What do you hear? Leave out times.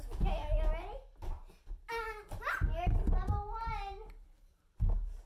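Repeated, irregular dull thuds of children jumping and landing on an inflatable air-track tumbling mat, with bursts of children's shrieks and chatter.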